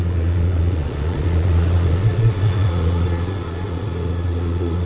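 SRT CSR-class diesel-electric locomotive rumbling past along the platform as the express train pulls in. Its engine drone is loud and steady, easing a little about halfway through.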